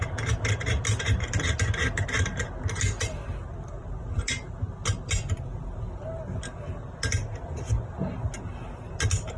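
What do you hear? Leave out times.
Small metal parts of a brass model Stirling engine being handled and screwed together: scattered sharp clicks and light metal taps.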